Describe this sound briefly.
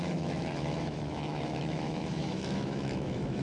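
Several 150 cc racing kart engines running hard together, their pitch rising and falling as the karts accelerate and lift off through the corners, with several engine notes overlapping.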